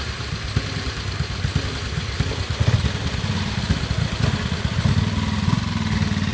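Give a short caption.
Vintage trials motorcycle engines running at low, uneven revs as riders pick through a trials section, with two brief dips in the sound.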